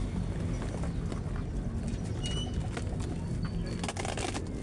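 Cardboard parcel packaging being pulled apart and torn by hand, rustling, with a louder tearing burst about three quarters of the way through, over a steady low hum.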